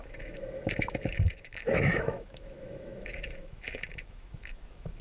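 Muffled underwater noise from a diver's hands and spear as they handle a speared fish. Two louder rushing surges come about two seconds apart, with scattered clicks and knocks.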